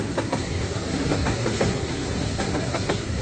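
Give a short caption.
Coal train's open-top freight wagons rolling past close by, their steel wheels clattering steadily over the rail joints.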